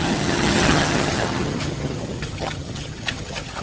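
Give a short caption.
Ocean surf on a sandy beach.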